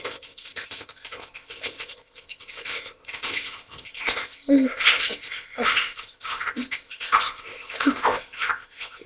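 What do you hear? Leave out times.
Two people gulping down water fast from thin plastic water bottles, the bottles crinkling and crackling as they are squeezed and collapse.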